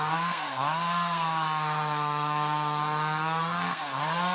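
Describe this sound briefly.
Poulan-built Craftsman 2.0 chainsaw's two-stroke engine revving up and running at high revs while cutting through a log.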